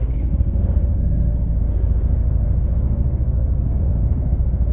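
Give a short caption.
Yamaha street motorcycle's engine idling steadily, freshly started, with an even low throb.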